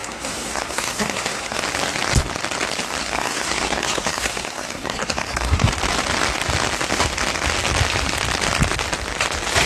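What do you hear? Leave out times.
Steady rain falling, with scattered sharp taps and knocks all through.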